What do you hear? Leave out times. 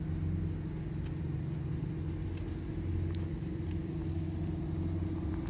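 An engine running steadily with a low hum that holds the same pitch throughout, with a few faint clicks over it.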